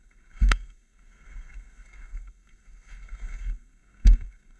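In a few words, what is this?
skis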